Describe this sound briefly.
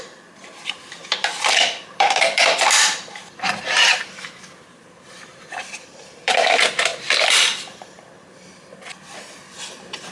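Safariland polymer holsters being handled and a light-mounted Glock pushed into and drawn from them, in about six bursts of hard plastic scraping and clicks.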